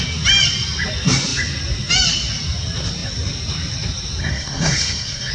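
A few short, harsh animal calls, three in the first half and one about four and a half seconds in, over a steady high insect drone.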